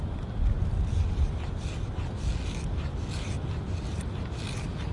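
Knife blade shaving thin curls from an oak stick to make a feather stick: repeated dry scraping strokes, about one or two a second, over a steady low rumble.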